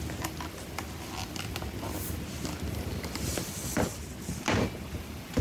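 Light clicks and handling noise, then two sharp knocks about three and a half and four and a half seconds in and a smaller one near the end: framed pictures being put down and handled.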